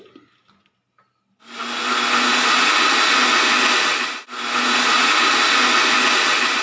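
Electric mixer grinder with a stainless steel jar blending banana and ice cream into a milkshake: a loud, steady motor run that cuts out for a moment about halfway and then starts again.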